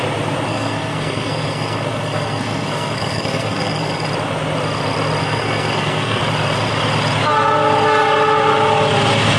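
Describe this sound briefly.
A KAI CC206 diesel-electric locomotive approaching, its engine drone growing gradually louder.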